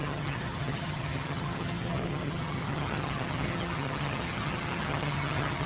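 Steady city street noise: a constant low rumble of road traffic.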